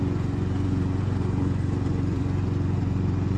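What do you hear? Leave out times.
Roller lawn mower's engine running steadily under load, an even drone that holds the same pitch and level throughout.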